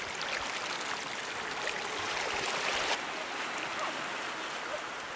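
Sea water washing and lapping over shoreline rocks, a steady wash with a few small splashes. The high hiss drops away about three seconds in.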